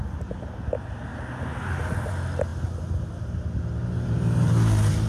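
A motor vehicle passing close on a highway: the engine hum grows louder to a peak about five seconds in, its pitch dropping as it goes by.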